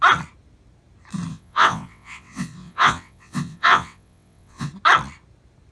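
A small Maltese dog barking repeatedly: about five sharp, high barks roughly a second apart, each led by a brief low growl.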